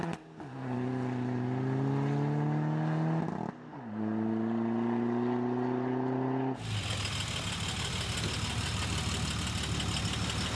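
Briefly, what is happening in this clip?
A run of short takes of turbodiesel cars accelerating hard. In each the engine note climbs, drops at a gear change and climbs again.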